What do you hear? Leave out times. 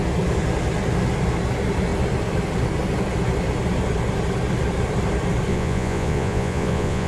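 Coleman Mach rooftop air conditioner running just after being switched on, its blower pushing a steady rush of air with a constant low hum.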